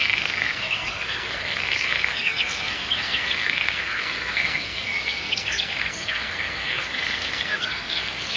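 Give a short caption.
Dawn chorus over a meadow: many birds singing and chirping at once, overlapping with a chorus of frogs calling in repeated bouts, a steady mass of calls with no single voice standing out.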